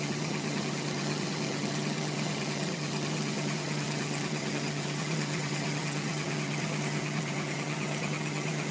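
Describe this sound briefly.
Band sawmill running steadily while its blade saws through a trembesi (rain tree) log: a loud, even machine hum with a strong low tone.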